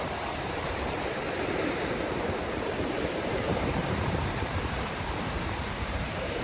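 Steady rush of ocean surf on a beach, an even noise without distinct single wave breaks, swelling slightly near the end.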